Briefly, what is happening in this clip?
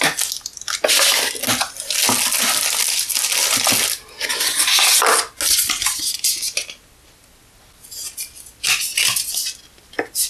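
Cardboard box and plastic bag packaging handled during an unboxing: a few knocks and taps of the box early on.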